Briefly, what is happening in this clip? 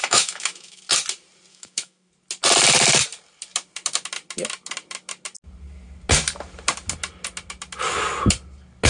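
Armorer Works VX0200 gas-blowback airsoft pistol firing shots in quick, irregular succession into a chronograph, each a sharp crack of the slide cycling.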